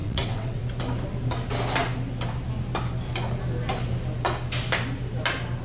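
Plastic ladle stirring tteokbokki in a wide pan on a portable gas stove, knocking and scraping against the pan in irregular clicks, two or three a second, over a steady low hum.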